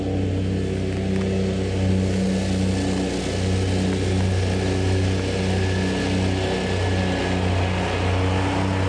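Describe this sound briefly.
Kawasaki FX1000V 37 hp V-twin engine of a Wright stander zero-turn commercial mower running steadily while the mower drives across grass.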